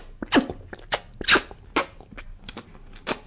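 Close-miked wet mouth sounds: lips smacking and fingers being sucked at the mouth, about seven sharp pops spaced irregularly, two of them much louder than the rest.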